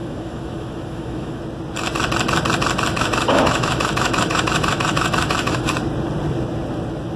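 Fujifilm X-H1 mechanical shutter firing a continuous burst: a rapid, even run of shutter clicks lasting about four seconds. There is one louder knock partway through.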